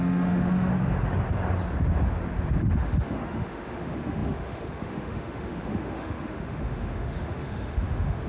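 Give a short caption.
Long Island Rail Road electric commuter train running past the station platform.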